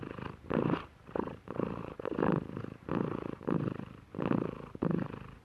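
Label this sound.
cat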